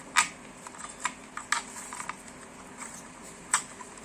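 A string of irregular sharp plastic clicks and taps from an Intel stock CPU cooler's push-pin hooks and frame as it is pressed and seated onto the motherboard.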